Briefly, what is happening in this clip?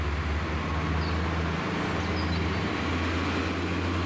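Diesel multiple unit approaching along the track.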